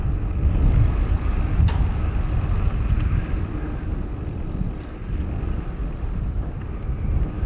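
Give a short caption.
Wind rushing over a GoPro's microphone while riding a bicycle along a paved road: a steady low rumble.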